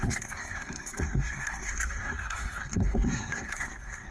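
Scattered clinks, clicks and crunches of broken glass and dump debris being disturbed, in an irregular run with the loudest cluster about three seconds in, over a steady high hiss.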